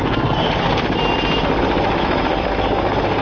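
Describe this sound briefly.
NH90 tactical transport helicopter flying a display pass, its main rotor chopping in a rapid, steady beat over the whine of its twin Rolls-Royce Turbomeca turbine engines.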